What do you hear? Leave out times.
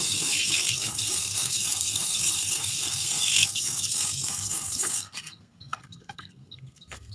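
Wet 200-grit sandpaper scraping against the inside of an automatic scooter's spinning clutch bell.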